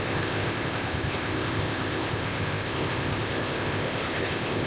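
Shelby truck's supercharged V8 engine idling steadily under the open hood.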